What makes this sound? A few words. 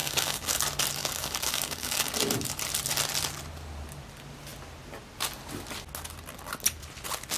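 plastic wrapping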